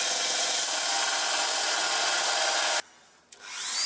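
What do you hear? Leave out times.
Bench grinder with a belt-sander arm running while a knife blank is held against the sanding belt: a steady grinding hiss.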